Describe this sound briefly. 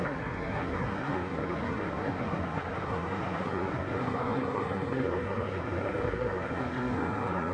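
JR 201 series electric train running, heard from inside a MoHa 201 motor car.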